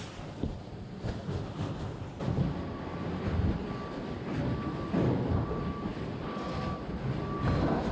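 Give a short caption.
Rustling of a nylon rain jacket and handling noise rubbing on a body-worn camera's microphone.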